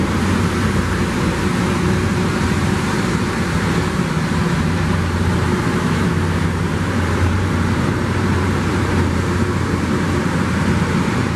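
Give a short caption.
Loram rail grinder train passing close by, its power cars and grinding machinery running with a loud, steady mechanical noise over a constant low hum.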